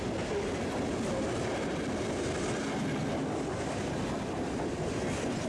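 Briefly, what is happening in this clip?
EMD SD40-2 and SD38 diesel locomotives passing close by with a deep engine rumble.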